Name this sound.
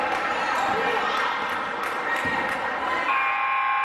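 scoreboard horn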